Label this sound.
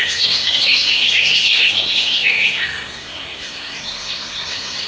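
bird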